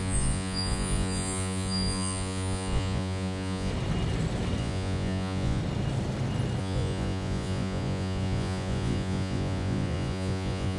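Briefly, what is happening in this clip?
Street traffic noise: a steady engine rumble.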